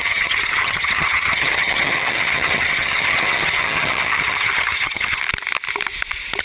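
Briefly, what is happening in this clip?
Heavy spray from a tall waterfall rushing and crashing, with water drops striking the GoPro in dense rapid clicks.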